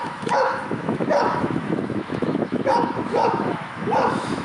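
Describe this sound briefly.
A dog barking.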